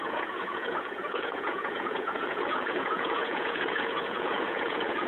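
Car engine running, heard from inside the cabin as the car drives over rough grass, with scattered rattles and a sharp knock about a second in.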